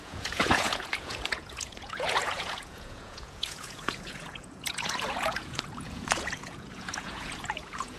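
Water sloshing and splashing around rubber boots as a person wades into a shallow river, a string of irregular splashes, the sharpest about half a second in, over the steady sound of the moving water.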